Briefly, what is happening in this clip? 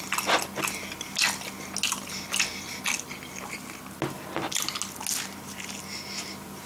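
A person chewing pizza crust close to the microphone: an irregular run of short wet mouth clicks and small crunches.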